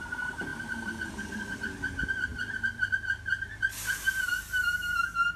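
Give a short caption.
Southern Class 313 electric multiple unit running into the platform.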